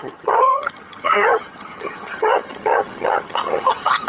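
Dog barking repeatedly: about nine short barks, some higher and yelping, with a pause in the middle and quicker barks toward the end.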